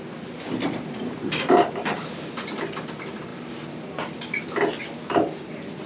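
A few scattered light knocks and clicks of defibrillator paddles and their cables being handled and set onto a training manikin's chest before a shock.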